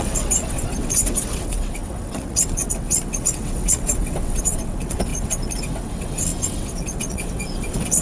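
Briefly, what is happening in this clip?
Cabin sound of a GX460 SUV driving slowly over soft beach sand: a steady low rumble of the running vehicle, with frequent small, sharp, high-pitched ticks throughout.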